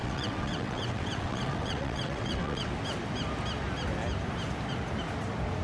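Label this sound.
bird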